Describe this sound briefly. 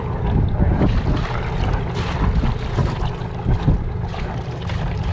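Wind buffeting the microphone aboard a sailboat under way, with a gusty rumble that rises and falls.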